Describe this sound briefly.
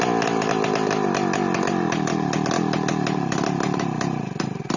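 Two-stroke motorcycle engine ticking over.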